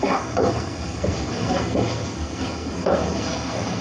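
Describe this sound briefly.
A stirring utensil moving chopped onion, green chilli and coriander around a nonstick frying pan, with a few soft knocks and scrapes against the pan.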